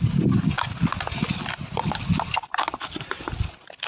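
Handling noise: a run of irregular light clicks and taps, with a short quiet gap just before the end.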